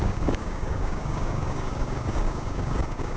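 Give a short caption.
Bajaj Dominar 400 motorcycle's single-cylinder engine running at a steady riding speed, a low even rumble without revving.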